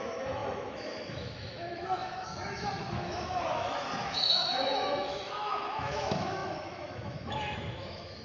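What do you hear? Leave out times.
A basketball bouncing on a hardwood gym floor during a game, with voices of players and spectators echoing in a large hall.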